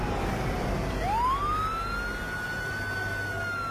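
Police car siren in a slow wail. The pitch sinks, climbs quickly about a second in, holds high, then slowly falls again, over the low rumble of a vehicle.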